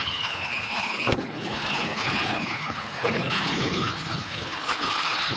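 Radio-controlled monster truck's motor whining, rising and falling in pitch with the throttle, with tyres rolling on the track surface. Sharp thumps about a second in, a little after three seconds and near five seconds as the truck lands off jumps and tumbles.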